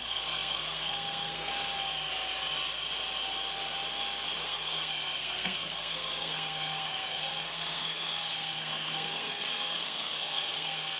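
Handheld concrete diamond grinder with a dust-extraction hose attached, running steadily as its diamond disc grinds the weak top layer of laitance off a concrete pad. A steady whine over a rushing hiss.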